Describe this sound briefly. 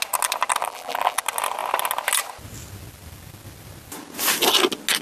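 Small screws being driven into a steel flange with a screwdriver, a scratchy grinding with light clicks. After a short pause come sharp clicks and clatter of small metal parts being handled.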